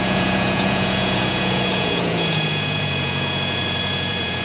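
Piper Archer II's four-cylinder Lycoming engine heard from inside the cabin, running steadily, its note falling about two to three seconds in as power comes back, as in setting up a stall.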